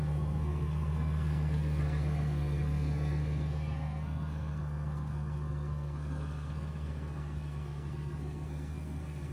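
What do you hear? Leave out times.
Ford Triton V10 gasoline engine of a 2003 F450 Super Duty truck idling steadily.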